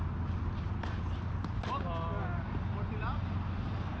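A sharp tennis ball impact just under two seconds in, the loudest sound, with a fainter knock about a second in, followed by a player's voice calling out briefly; a steady low hum lies underneath.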